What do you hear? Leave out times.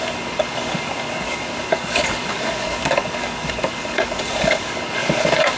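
Small scattered clicks and rubbing from a plastic twist-on wire nut being screwed down by hand over four twisted wires.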